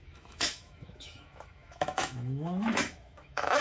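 A few sharp, separate clicks of steel bolts and washers being handled and set against a clear plastic plate and tabletop.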